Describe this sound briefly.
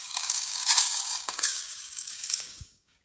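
Hands handling small plastic toys and containers.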